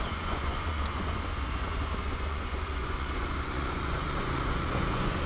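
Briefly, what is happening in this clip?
Motorcycle engine running under way, with wind and road noise over the microphone.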